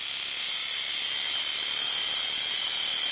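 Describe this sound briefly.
Washing machine universal motor, its field poles wired in series, fed from a microwave oven transformer and running flat out at extreme over-speed: a loud, steady, high-pitched whine.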